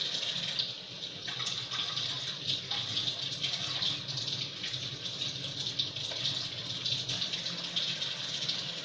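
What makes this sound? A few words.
water tap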